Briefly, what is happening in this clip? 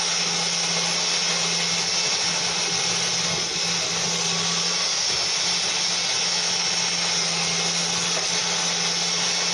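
Fiberpac 370B brash baler at work on a forestry machine: the diesel engine and hydraulics run steadily as the crane feeds brash into the baler. A low hum drops out and comes back several times.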